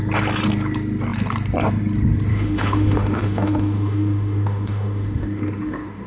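Pot-bellied pig grazing close by: irregular crunching and tearing as it bites and chews grass, over a steady low hum that stops about five seconds in.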